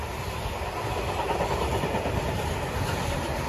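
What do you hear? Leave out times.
A freight train of open box wagons loaded with stone rolls past close by.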